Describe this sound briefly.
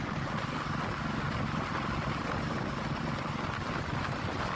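Motorcycle riding at a steady speed: its engine is a low steady note beneath a loud, constant rush of wind over the microphone.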